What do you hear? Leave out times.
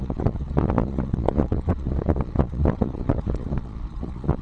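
Wind buffeting the microphone of a GoPro mounted under a moving bicycle's saddle, over a steady low rumble from the tyres on asphalt. Many small rattles and knocks come through as road vibration shakes the camera mount.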